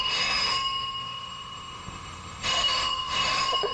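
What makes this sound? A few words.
telephone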